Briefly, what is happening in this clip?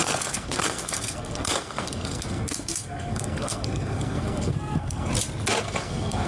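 Police less-lethal launchers firing.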